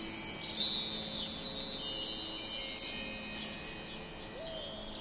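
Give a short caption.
Chimes tinkling: many short, high, ringing notes at different pitches overlapping one another.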